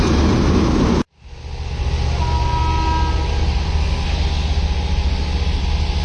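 WAP-5 electric locomotive running loudly at close range, stopping abruptly just over half a second in; then a quieter steady rumble with a faint distant horn toot about two seconds in.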